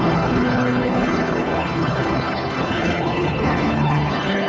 End of the mass in the Sint-Rombouts cathedral. Baptisms of children and organ, people going out of the cathedral, silence coming back.